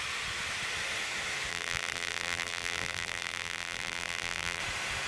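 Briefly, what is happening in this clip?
Drill press spinning a sanding drum against the inside of a carved burl-wood kuksa cup: a steady, loud, high whirring hiss.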